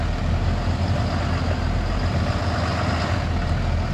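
Heavy diesel engine of a Super C motorhome on an International truck chassis running at low speed with a steady low drone as the rig creeps forward under way.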